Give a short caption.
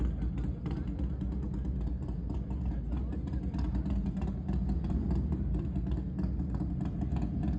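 Motorcycle engine running steadily at a low, even pitch, loud throughout, with voices in the background.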